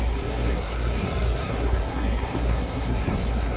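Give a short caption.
Trane XL15i heat pump outdoor unit running in heat mode: its Alliance scroll compressor and condenser fan give a steady hum over a pulsing low rumble.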